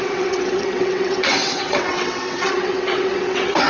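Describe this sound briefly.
Grain cake popping machine (rice cake machine) running with a steady hum, broken by sharp pops as the heated moulds release and the cakes puff.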